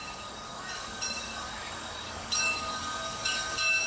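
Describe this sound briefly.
A steam locomotive's bell ringing in a steady rhythm over a steady hiss of steam.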